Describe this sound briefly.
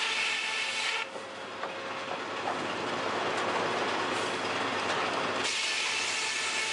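Circle saws of an overhead sawmill cutting logs with heavy, continuous mill noise.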